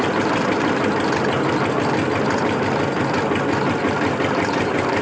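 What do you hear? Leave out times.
Tractor diesel engine running steadily, driving a mustard-seed oil expeller through a shaft, with a fast, even beat.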